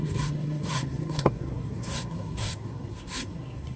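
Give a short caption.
Meat cleaver chopping and shaving the husk off a green coconut on a wooden board.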